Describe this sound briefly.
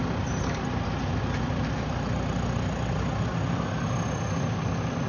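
JCB backhoe loader's diesel engine running steadily as the machine drives and works over loose soil.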